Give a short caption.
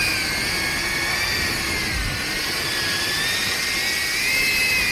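Darwin FPV CineApe 25 cinewhoop's brushless motors and 63 mm ducted props whining in flight.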